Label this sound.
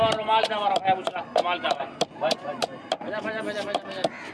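mortar and pestle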